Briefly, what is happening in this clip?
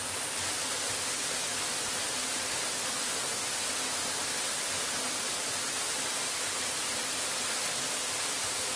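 Steady rush of falling water from a waterfall, an even, unchanging noise.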